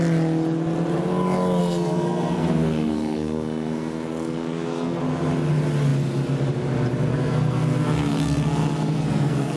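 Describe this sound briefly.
A pack of small classic racing cars, Fiat Abarths, Minis and similar small saloons, accelerating and passing by, many engines sounding at once. Their overlapping notes repeatedly climb in pitch and drop back as the cars go up through the gears.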